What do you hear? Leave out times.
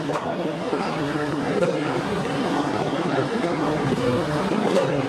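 Railway turntable rotating under the steam locomotive SŽ 06-018, a steady mechanical rumbling noise of rail and running gear.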